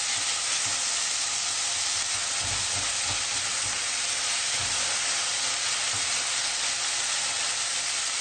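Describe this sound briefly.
Chopped kimchi hitting a hot stainless steel wok and frying in oil.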